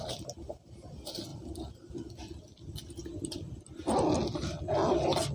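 Soaked rice dropped by hand into a pot of boiling water, then stirred with a metal ladle. A louder, rough sound starts about four seconds in.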